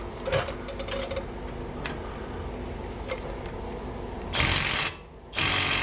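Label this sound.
impact ratchet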